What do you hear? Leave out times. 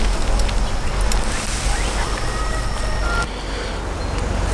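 Gloved hands squeezing and crumbling moist finished compost: faint rustling and a few soft clicks over a low rumble.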